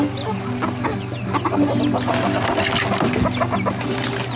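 Chickens clucking in short, low, drawn-out notes, with scattered clicks and one sharp knock about three seconds in as a rooster is picked up by hand.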